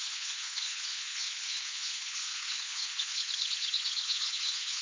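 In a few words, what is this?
birds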